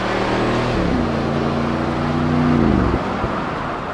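Bentley Bentayga's four-litre twin-turbo V8 running as the car drives by; the engine note steps down in pitch about a second in and again near three seconds, then fades.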